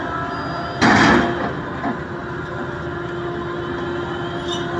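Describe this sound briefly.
Port crane machinery running steadily with a low hum.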